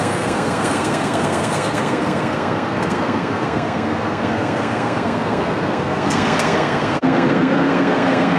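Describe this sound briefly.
Super stock pulling tractor engines running hard under load down the track.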